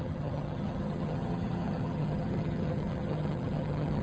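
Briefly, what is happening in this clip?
Semi-truck's diesel engine running under load while reversing the tractor-trailer.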